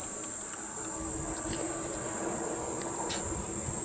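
A steady high-pitched insect chorus keeps buzzing without a break.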